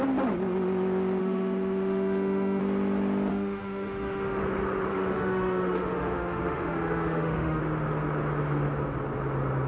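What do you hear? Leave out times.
Car engine heard from inside the cabin.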